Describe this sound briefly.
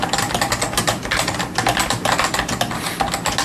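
Continuous fast typing on a CM Storm Novatouch TKL keyboard with Topre capacitive switches and PBT keycaps: a dense, unbroken run of keystrokes that starts a moment in.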